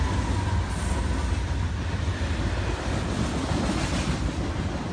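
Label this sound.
freight train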